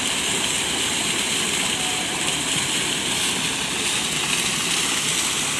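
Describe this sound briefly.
Water gushing steadily from a pipe and splashing into a muddy pool and over a gravel screen, a continuous even rush.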